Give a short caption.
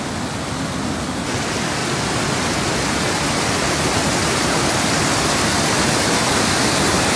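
Steady rush of falling water from a waterfall.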